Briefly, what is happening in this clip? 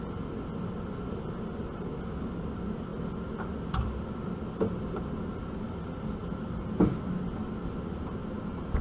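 A radiator being handled and set in place in a pickup's core support.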